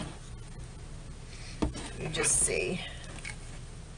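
A single sharp click about halfway through, then a brief whispered mutter from a woman.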